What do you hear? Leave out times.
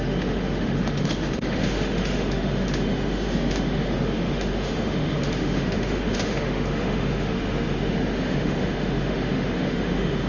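Crinkling and crackling of a Magic: The Gathering booster pack's plastic wrapper being torn and peeled open.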